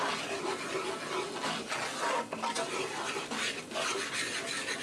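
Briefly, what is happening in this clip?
Wooden spoon stirring and scraping a thick flour-and-grease roux across the bottom of a cast iron skillet: continuous rough scraping as the roux cooks on low to lose its raw flour taste before the milk goes in for sawmill gravy.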